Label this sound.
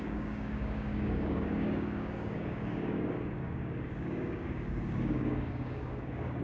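traffic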